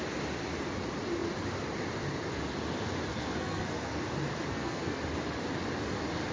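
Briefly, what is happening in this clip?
Fast muddy floodwater rushing down a street in a flash flood: a steady, unbroken rushing noise of the torrent.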